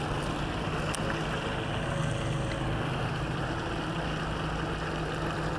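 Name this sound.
outdoor ambience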